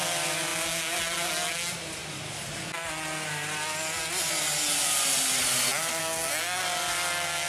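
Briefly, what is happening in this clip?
Two-stroke 125 cc underbone racing motorcycles at full throttle, more than one engine at once, their high, buzzing note climbing and dropping again and again as they accelerate and ease off.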